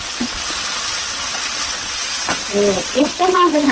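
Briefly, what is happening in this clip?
Pieces of rabbit meat sizzling in hot oil in a wok over a wood fire.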